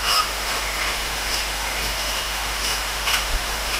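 Small pointing trowel scraping set mortar out of the joints of a solid-brick wall: a series of faint, short, irregular scrapes.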